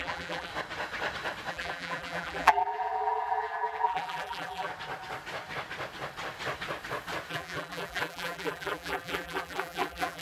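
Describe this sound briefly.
Steam locomotive 3801, a NSW C38-class Pacific, approaching at speed, its rhythmic exhaust beats growing steadily louder as it nears.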